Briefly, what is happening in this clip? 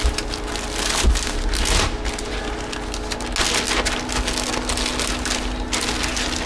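Plastic packaging crinkling and rustling in irregular spells.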